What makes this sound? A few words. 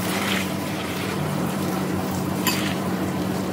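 onion kneading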